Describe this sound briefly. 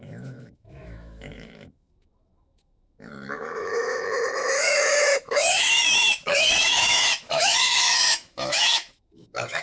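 A pig grunting in short low bursts.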